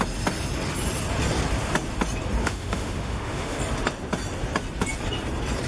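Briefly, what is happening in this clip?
Freight train of container-laden flatcars rolling past at close range: a steady low rumble with repeated clicks and clacks of wheels over the rail joints. Brief high-pitched wheel squeals come and go.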